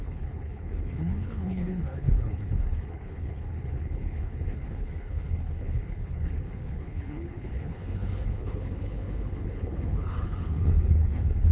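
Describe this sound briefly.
Steady low rumble of a car's engine and tyres, heard from inside the cabin as the car drives.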